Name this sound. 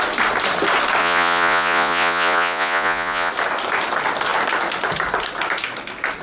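applause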